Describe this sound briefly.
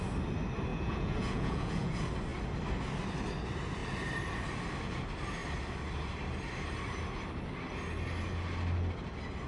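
New York City subway train running on the track: a steady rumble of wheels and motors with occasional clicks.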